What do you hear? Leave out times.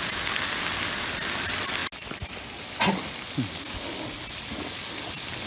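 Thick-cut bacon sizzling steadily on a hot flat-top griddle.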